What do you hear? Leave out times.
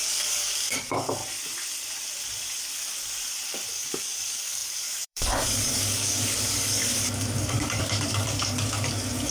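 Pork pieces deep-frying in hot oil in a pot with a wire basket: a steady sizzling hiss.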